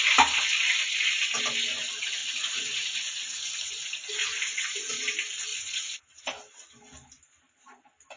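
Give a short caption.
Peeled potatoes dropped into hot oil in a kadai, each one setting off a loud burst of sizzling that slowly dies down.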